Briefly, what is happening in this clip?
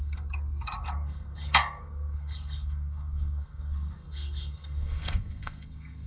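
Small metallic clinks and knocks of tools and metal parts as a tractor's four-wheel-drive shaft is fitted by hand from underneath.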